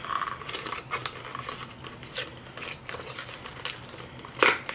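Small cardboard product box being opened by hand: scattered crackles and clicks as the flaps and packaging are worked, with one louder snap about four and a half seconds in.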